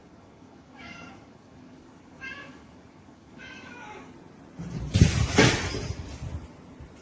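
A domestic cat meowing three times, short calls a little over a second apart. About four and a half seconds in comes a louder burst of knocking and rustling noise.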